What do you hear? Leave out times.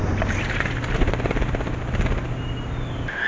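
Outdoor ambience with a low steady rumble and a few short scratchy sounds.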